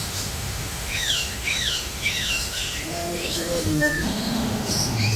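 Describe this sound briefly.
Several birds chirping and squawking, with overlapping calls.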